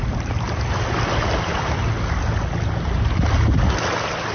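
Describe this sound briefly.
Lake water lapping at a rocky shoreline, with wind on the microphone.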